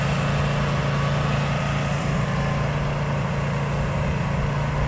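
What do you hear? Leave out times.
Pressure washer running steadily, a constant engine hum under the hiss of the wand spraying a soap treatment onto a dome.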